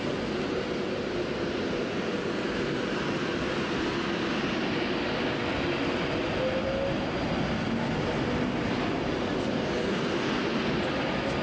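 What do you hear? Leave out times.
A Class 390 Pendolino electric multiple unit pulling away and passing close by, gradually getting louder. Its traction motors whine with several tones that slowly rise in pitch as it gathers speed, over the steady rumble of wheels on rail.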